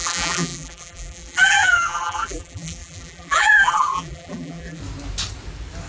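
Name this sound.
cat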